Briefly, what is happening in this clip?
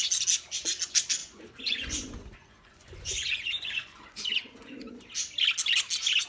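Flock of budgerigars chattering.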